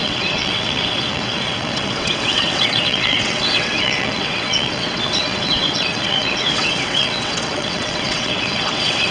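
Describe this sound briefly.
Several small birds singing and calling in short, scattered chirps over a steady outdoor background hiss.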